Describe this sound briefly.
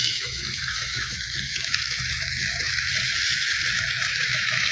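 Model train rolling past.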